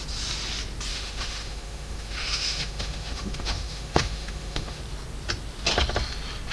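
Paper rustling as a large illustrated hardback is handled and its pages are turned, with a few light taps and knocks.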